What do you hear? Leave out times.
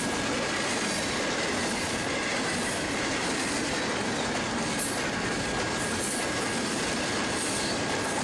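Double-stack intermodal container train rolling past at speed: the steel wheels clatter over the rail joints and the cars rumble steadily, with a thin steady high tone above the noise.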